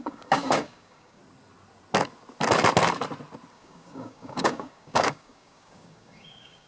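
Irregular clicks, knocks and clunks of handling as the camera is moved and a compression gauge on its hose is picked up. They come in short clusters over about five seconds.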